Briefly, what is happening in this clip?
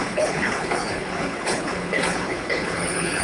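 Mumbai suburban electric local train rolling slowly past: its wheels clack unevenly over the rail joints above a steady rumble and low hum.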